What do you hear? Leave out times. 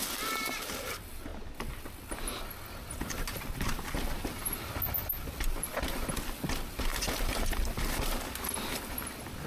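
Mountain bike riding down a rough trail: irregular clatter of knocks and rattles as the tyres, chain and frame are jolted over the ground.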